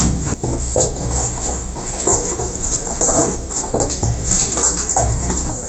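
Kittens and a cat moving about on a cardboard floor: faint, irregular rustling and scratching of paws and fur on cardboard.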